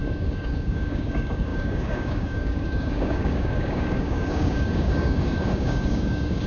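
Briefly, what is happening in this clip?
Kansas City Southern freight train's loaded flatcars rolling past over the rails.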